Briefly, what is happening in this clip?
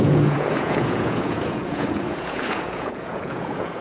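Ocean water noise, a rushing sea surface with some wind, in several separate stretches that start and stop abruptly.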